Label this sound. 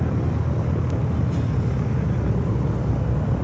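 aircraft engine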